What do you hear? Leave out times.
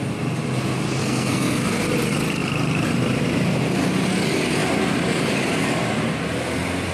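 A motor vehicle passing by.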